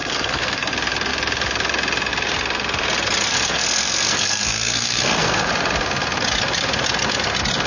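Longtail boat's exposed car-type engine running loud and steady, driving the propeller on its long shaft.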